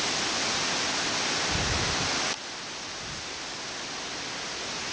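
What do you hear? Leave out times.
Steady rushing outdoor hiss with low gusts of wind buffeting the microphone.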